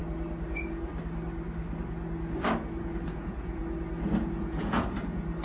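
Collimator cart being pushed into its docking rails on a gamma camera. A sharp clunk comes about two and a half seconds in, then several lighter knocks and clacks near the end as it locks in, over a steady machine hum. A short high beep sounds about half a second in.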